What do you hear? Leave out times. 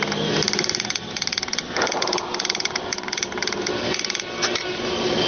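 Quick, light taps of a small ball-peen hammer on a rusty perforated steel starter screen resting on a vise's steel top, flattening the screen. Sped up, so the taps come in fast clusters.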